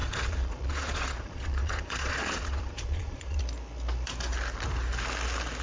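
Grey plastic poly mailer bag crinkling and rustling in irregular bursts as it is handled and turned over, over a steady low hum.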